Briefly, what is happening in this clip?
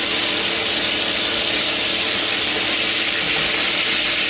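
Sliced onions sizzling steadily in a frying pan on the stove, with a faint steady hum underneath.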